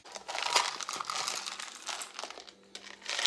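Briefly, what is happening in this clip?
Chocolate chips pouring from a plastic tub into a metal measuring cup and spilling into a glass jug: a dry, rattling patter of many small pieces.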